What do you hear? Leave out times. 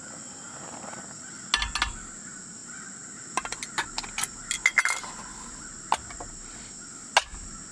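Scattered clinks and knocks of a metal frying pan and a food can being handled beside a lit propane camp stove.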